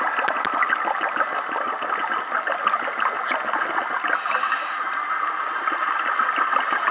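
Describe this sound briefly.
Underwater ambient noise heard through a submerged camera: a steady hiss with a constant fine crackle.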